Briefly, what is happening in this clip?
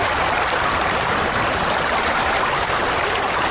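A gentle stream flowing: a steady babble of running water, flecked with small splashes and trickles.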